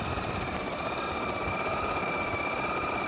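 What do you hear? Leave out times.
Janome 6000 electric sewing machine running steadily while stitching a decorative design: a continuous motor whine over a mechanical rattle.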